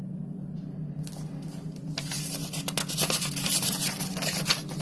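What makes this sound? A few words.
paper pages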